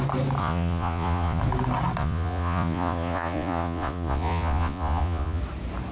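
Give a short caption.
Irregular small clicks and taps of a toy semi-truck being pushed and handled on a carpet, its wheels and body knocking lightly.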